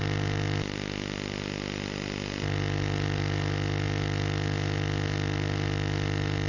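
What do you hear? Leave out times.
Steady, buzzy hum with many overtones from the FM audio of a weak, distant analogue TV signal picked up by DX reception.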